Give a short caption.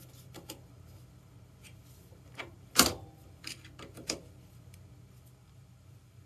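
Scattered light clicks and knocks of metal parts and hand tools being handled while fitting an e-bike's passenger foot peg.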